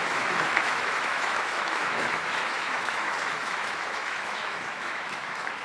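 Audience applauding in an auditorium, a dense steady clapping that slowly dies down.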